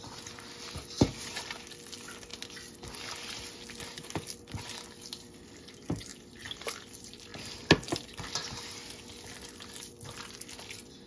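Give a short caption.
Kitchen work sounds.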